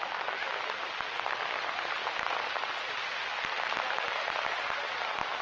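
Aerial fireworks shells crackling and popping in a dense, rain-like stream of small cracks, with a few louder bangs.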